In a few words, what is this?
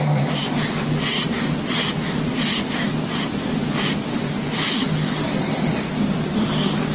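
baby breathing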